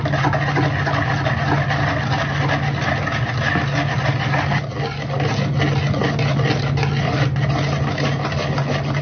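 Wire whisk beating a thin orange-juice-and-oil cake batter by hand in a plastic bowl: fast, continuous strokes with the wires tapping and scraping the bowl and the liquid sloshing, with a brief let-up about four and a half seconds in. A steady low hum runs underneath.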